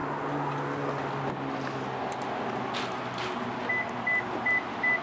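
A vehicle engine running with a steady low hum. In the last two seconds, a rapid run of short, high, even beeps, about two and a half a second, like a vehicle's warning chime.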